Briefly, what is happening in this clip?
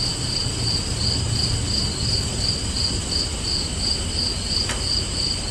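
Crickets chirring in a steady, rapidly pulsing high chorus over a faint low rumble.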